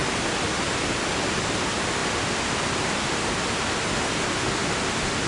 二叭子溪, Xindian Dist., New Taipei City - Stream
Stream and Birds
Zoom H4n + Rode NT4